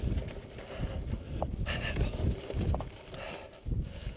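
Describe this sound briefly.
Mountain bike running fast downhill on a packed-dirt trail.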